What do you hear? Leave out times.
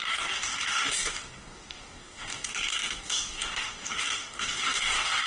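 Dillon SL900 shotgun-shell reloading press being cycled by hand.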